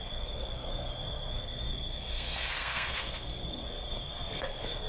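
Bubble Yum bubble gum being blown into a big bubble: a breathy hiss of air a couple of seconds in, then one sharp pop a little past four and a half seconds in as the bubble bursts. A steady high tone hums underneath.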